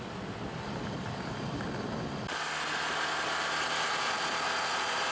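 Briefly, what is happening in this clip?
Side-by-side UTV engine running as it drives along a dirt trail, with wind noise on the microphone. The sound changes abruptly several times.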